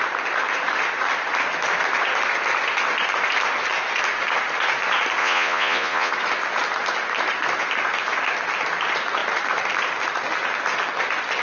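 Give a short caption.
Audience applauding.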